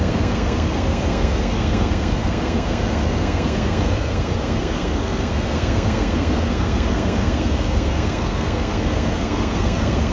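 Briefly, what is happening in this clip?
Steady cockpit noise of a KC-135 Stratotanker in flight: jet engines and rushing air heard from inside the flight deck as an even, deep rumble.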